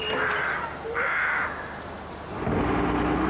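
Crow-like caws in a quiet garden. About two and a half seconds in, a low engine rumble starts up and grows: the mobile crane that is about to lift the garden shed.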